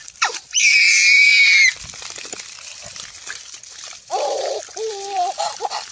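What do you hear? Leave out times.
Water from a garden hose spraying and splashing.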